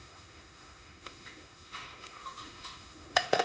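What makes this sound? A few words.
frying pan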